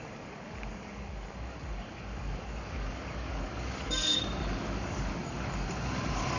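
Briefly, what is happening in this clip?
Road traffic.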